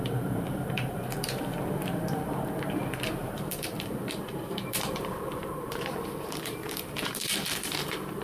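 Protective plastic film on a new smartphone crinkling and crackling under the fingers as the phone is handled, with a denser, louder run of crackles near the end.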